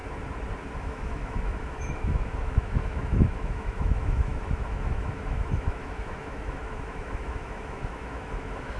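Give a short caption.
Steady background noise with a faint constant hum and irregular low rumbling swells.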